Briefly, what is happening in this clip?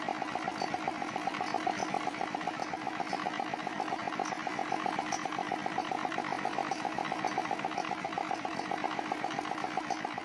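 Single-cylinder Dongfeng R175A diesel engine running steadily, its fast firing pulses even throughout.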